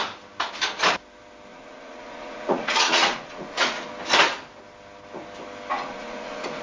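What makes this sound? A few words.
lever frame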